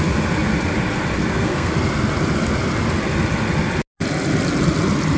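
Lemon chicken simmering in a pan of sauce, bubbling and sizzling over a steady low rumble. The sound drops out for a moment about three and a half seconds in.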